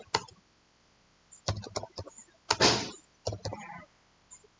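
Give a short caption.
Typing on a computer keyboard: quick irregular runs of key clicks with short pauses between them.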